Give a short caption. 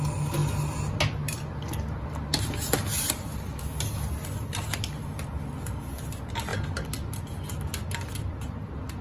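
Freshly boiled thick noodles draining in a metal mesh strainer held over the pot.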